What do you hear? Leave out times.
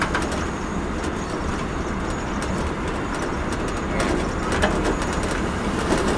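Wind rushing over the microphone and road noise from a pickup truck driving, heard from its open bed.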